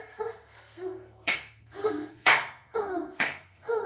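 Three sharp hand claps about a second apart, the loudest in the middle, with a child's voice chanting short syllables between them.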